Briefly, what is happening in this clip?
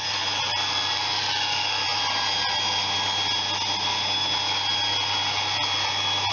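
Jointer running with a steady high whine while a board is fed over the cutterhead in several passes, each pass a short burst of cutting noise.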